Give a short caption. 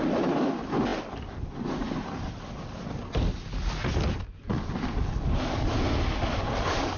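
Snowboard sliding and carving on groomed snow, its edges scraping, with wind rushing over the microphone and a few sharp knocks.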